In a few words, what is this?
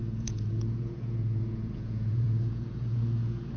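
motor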